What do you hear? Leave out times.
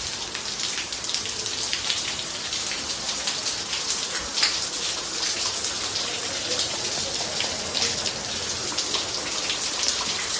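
Waterfall water dripping and splattering down from the rock overhead onto a wet stone floor: a dense, steady patter of drops with many sharp little ticks.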